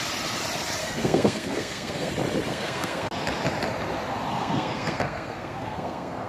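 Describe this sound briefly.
Road traffic passing close by: cars and lorries going by one after another, each swelling and fading, with tyre hiss off a wet road surface in the first part. The sound breaks off abruptly a few times where one clip cuts to the next.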